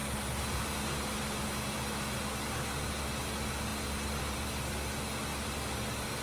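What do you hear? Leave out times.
Countertop blender motor running at full speed, grinding dry Hot Cheetos chips into crumbs with a loud, steady whir.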